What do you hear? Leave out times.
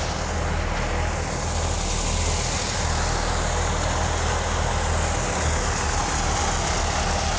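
Tractor-driven wheat thresher running steadily under load, the Fiat 480 tractor's diesel engine humming low beneath the rushing noise of the thresher's drum and blower.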